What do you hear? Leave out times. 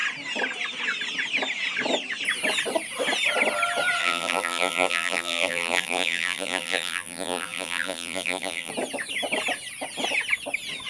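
Chickens clucking, a flock of hens with many quick high chirps overlapping in a dense chatter.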